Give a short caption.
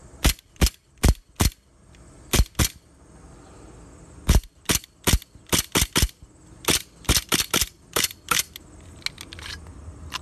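Airsoft pistol firing repeatedly: dozens of sharp pops, some single and some in quick runs of several shots.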